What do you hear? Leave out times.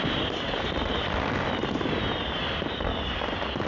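Fireworks display: a dense, continuous crackle of many overlapping bangs and pops, without a pause.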